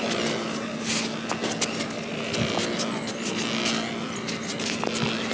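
Small electric hobby motors spinning the model airplane's two propellers with a steady hum, amid scattered sharp clicks and crackles.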